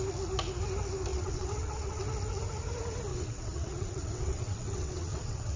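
A flying insect buzzing close to the microphone, its pitch wavering up and down as it moves, over a steady high-pitched insect drone.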